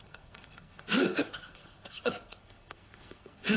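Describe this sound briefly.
An elderly man sobbing.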